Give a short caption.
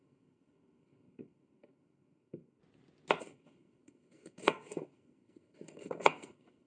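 Kitchen knife cutting raw potato and carrot on a cutting board.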